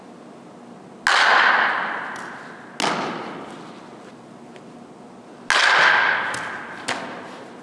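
Two loud, sharp smacks of a softball striking home, each ringing on in a large echoing indoor hall and each followed about a second and a half later by a lighter smack.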